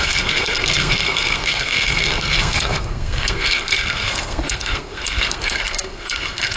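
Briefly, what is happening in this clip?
Spinning reel being cranked to retrieve a lure, its gears whirring with irregular ticking clicks.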